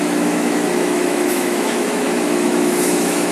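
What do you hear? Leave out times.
Steady hum of factory machinery in a tissue paper converting plant, with a few low tones that waver slightly.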